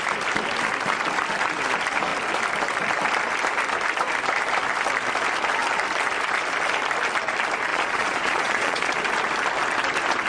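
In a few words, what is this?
applause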